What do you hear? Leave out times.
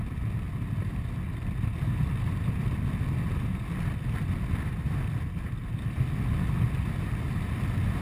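Honda Forza 125 scooter on the move, its single-cylinder engine running under loud wind rush and buffeting on the handlebar-mounted microphone.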